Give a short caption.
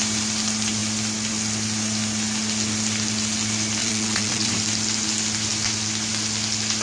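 Octopus pieces frying with onion and garlic in oil in a wok.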